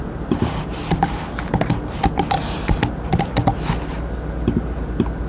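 Computer keyboard typing: a quick run of quiet key clicks for about three and a half seconds, then a few single clicks near the end.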